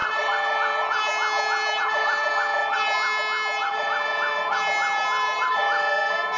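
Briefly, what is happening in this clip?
Fire-engine sirens sounding together: a steady alternating two-tone hi-lo runs throughout, joined by a fast yelp for stretches.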